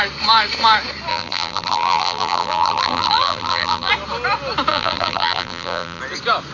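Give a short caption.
Several people shouting and calling out in high, excited voices during a sledding run.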